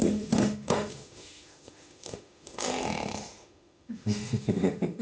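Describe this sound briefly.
A baby blowing wet raspberries and making buzzy, fluttering lip sounds.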